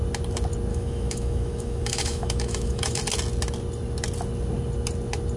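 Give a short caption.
Small crushed opal chips ticking and clicking as they are sprinkled and pressed by fingertip into a ring blank's inlay channel, with loose chips dropping into a plastic tray.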